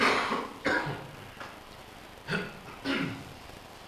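Someone coughing and clearing their throat in four short bursts, two in the first second and two more about halfway through.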